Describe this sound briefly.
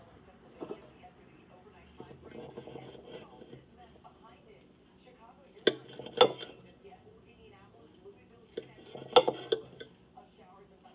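A knife cutting a scrambled-egg patty in a bowl: irregular sharp clinks and taps of the blade against the bowl, some in quick clusters, over a faint low steady hum.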